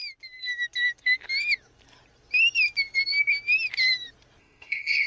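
A man imitating a bird with his voice: high, whistle-like warbling tones in three phrases, with quick wobbles and upward flicks in pitch.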